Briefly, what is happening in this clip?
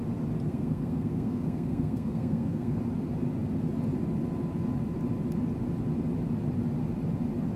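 Steady cabin roar inside an Airbus A380 on descent, heard from a window seat over the wing: the rush of air and the drone of its four Rolls-Royce Trent 900 engines, deep and unbroken.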